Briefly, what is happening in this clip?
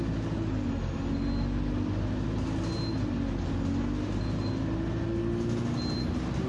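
Bus engine running as the bus drives, heard from inside the passenger cabin over road noise, its pitch rising and falling as it pulls away and slows.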